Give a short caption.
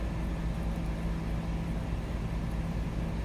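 A steady low mechanical hum, even in pitch throughout.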